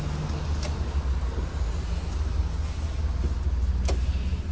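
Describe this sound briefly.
A steady low rumble, like a van's diesel engine idling, with a few light clicks and knocks from the phone being handled.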